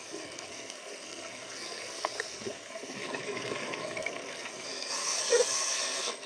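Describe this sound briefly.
Scuba breathing through a regulator, heard underwater through a camera housing.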